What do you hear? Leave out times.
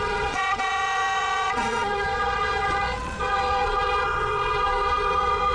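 Car horns held down almost without a break, several steady tones overlapping.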